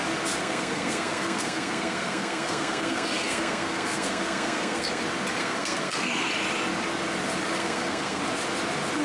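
A steady low mechanical hum, with a few faint clicks over it.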